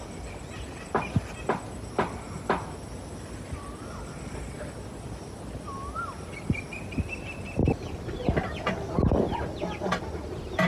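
Footsteps about two a second, then a few short bird calls, then two louder thumps and scattered rustling and knocks near the end.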